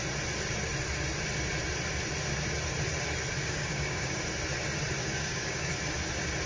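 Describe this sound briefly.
Steady hiss of tap water pouring through a hose into the tub of a Costway mini twin-tub washing machine as it fills.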